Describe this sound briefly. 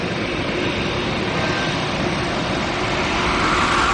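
Jet engines of taxiing airliners, a steady even noise.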